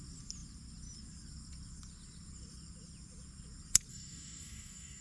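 Steady high-pitched chirring of insects over a low rumble of wind on the microphone, with a single sharp click about three and a half seconds in.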